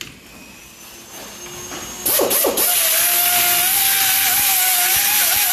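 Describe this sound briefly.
Hand-held pneumatic air tool running on shop air in three bursts.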